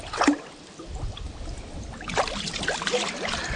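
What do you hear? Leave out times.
Creek water sloshing and splashing as a man wading in it handles a hooked catfish and the branch it is tangled in, with scattered sharp clicks and knocks from the handling.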